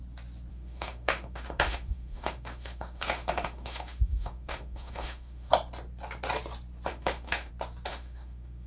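Tarot deck being shuffled by hand: a quick, irregular run of soft card flicks and slaps that starts about a second in and stops shortly before the end.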